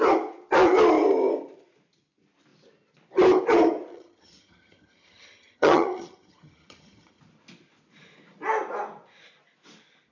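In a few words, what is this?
dog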